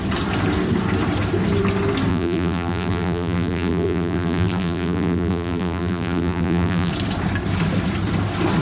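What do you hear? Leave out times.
Salon backwash shower spray running water steadily over hair and into the sink, a faint even hiss.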